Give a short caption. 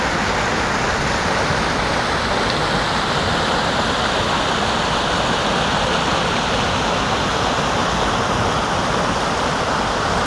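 Water rushing over a small dam's overflow, a steady rush of white water over rocks.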